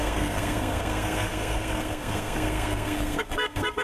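Wind rushing over the microphone and a motorcycle engine running steadily while riding through traffic. Near the end there are a few short vehicle horn beeps.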